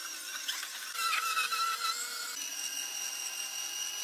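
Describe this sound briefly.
Electric juicer's motor running with a steady whine while whole fruit feeds down its chute.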